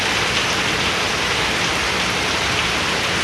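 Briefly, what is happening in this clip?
Heavy rain falling steadily, an even hiss.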